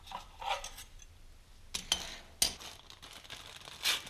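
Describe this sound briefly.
Hand socket ratchet clicking in two long runs of rapid, even clicks as bolts are turned on the motorcycle's footpeg bracket, with scattered single clicks and knocks of metal tools being handled.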